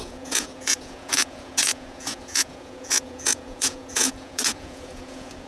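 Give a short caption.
Welder laying short stitch welds on a sheet-metal patch panel.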